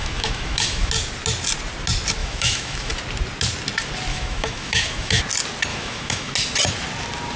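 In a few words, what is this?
chopping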